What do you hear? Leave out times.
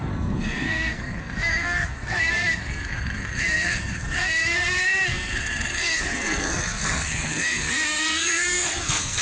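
Small nitro engine of an HPI Savage 4.6 RC monster truck, an LRP ZR.30, revving up and down as the truck is driven, with several quick rising bursts of pitch over a steady low rushing noise.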